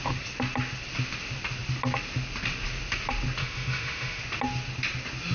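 Footsteps climbing stone spiral stairs: irregular sharp clicks and scuffs of shoes on the stone steps.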